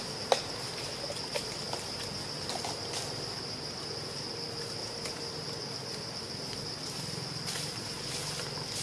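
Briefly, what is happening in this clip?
Steady high-pitched insect chorus.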